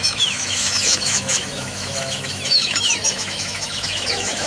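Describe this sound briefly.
Weaver birds chattering.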